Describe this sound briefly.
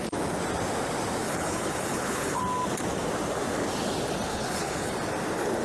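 Ocean surf breaking against a rock ledge: a steady rush of water noise, with wind on the microphone.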